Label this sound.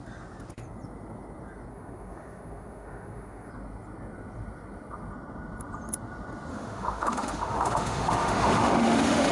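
train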